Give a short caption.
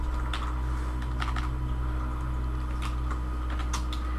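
A few scattered light clicks of computer keyboard keys over a steady low electrical hum.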